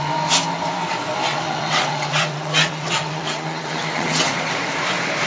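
A dog panting as it jumps and paws at a dead rat on stacked plastic chairs, with about five short sharp scrapes of its claws, over a steady low hum.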